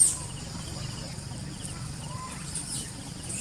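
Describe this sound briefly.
High-pitched animal chirps and short rising-and-falling whistled calls.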